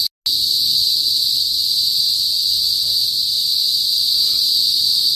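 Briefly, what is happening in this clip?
A chorus of cicadas (kuliglig) singing as one loud, steady, high-pitched buzz.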